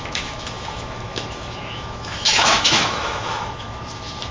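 Boiled crab leg shells being cracked and broken apart by gloved hands: a few small clicks, then a louder crackling snap about two and a half seconds in.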